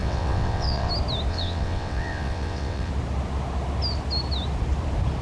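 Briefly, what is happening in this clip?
Male Gambel's quail calling.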